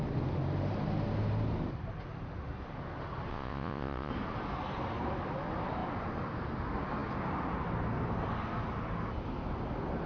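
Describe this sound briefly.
Steady outdoor street noise of traffic, with no distinct events.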